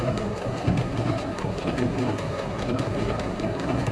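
Electric domestic sewing machine stitching steadily at a slowed speed setting, sewing around the edge of a fused fabric appliqué.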